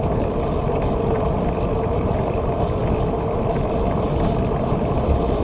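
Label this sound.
bicycle riding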